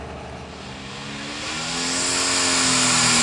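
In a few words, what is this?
tractor engine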